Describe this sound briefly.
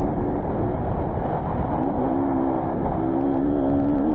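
Enduro dirt bike engine under way on an off-road course, close to the onboard camera, revving up and down over and over as the rider opens and closes the throttle.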